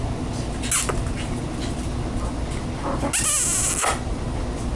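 Pomeranian puppy giving high-pitched yips: a short one about a second in and a longer, louder one about three seconds later.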